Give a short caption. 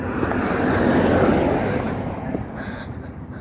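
Outdoor ambience while walking along a road: faint scattered footstep ticks.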